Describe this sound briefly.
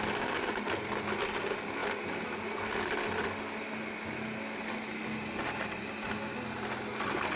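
Electric hand mixer running steadily, its beaters creaming soft butter and sugar in a stainless steel bowl.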